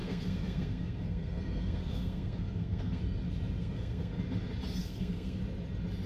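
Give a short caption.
Union Pacific double-stack intermodal freight cars rolling past at speed: the steel wheels on the rails make a steady, unbroken rumble.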